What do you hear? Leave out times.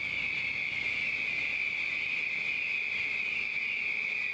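Whistling fireworks.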